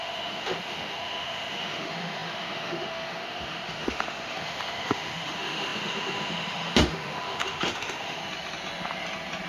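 iRobot Roomba S7 robot vacuum driving about on carpet, its motors giving a faint steady whine. There is one sharp knock about six and a half seconds in, with a few lighter clicks scattered before and after it.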